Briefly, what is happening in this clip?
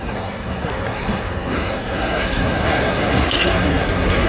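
Diesel-hauled passenger train passing.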